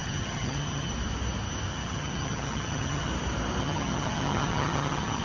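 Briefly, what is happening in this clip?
Steady outdoor background noise.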